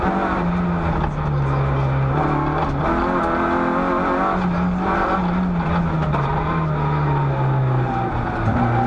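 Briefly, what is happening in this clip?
Rally car engine heard from inside the cockpit, pulling hard with the revs rising and falling through throttle lifts and gear changes.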